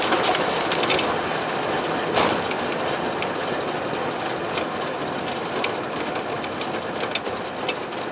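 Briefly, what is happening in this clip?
Rushing wind and rolling noise in the open cockpit of an A/Fuel dragster, with no engine running, broken by scattered knocks and rattles and a few louder surges. The noise slowly fades.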